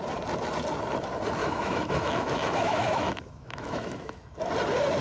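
RC scale crawler's electric motor and drivetrain whining under throttle, the pitch rising and wavering as the tyres spin and scrabble in loose sandy dirt, where the cheap tyres lose grip. The whine drops away briefly twice, a little past three seconds and again past four seconds, then picks up again near the end.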